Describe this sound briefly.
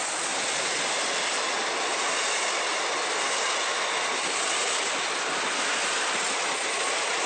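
Steam-hauled passenger train running through at speed, the carriages' wheels loud and steady on the rails.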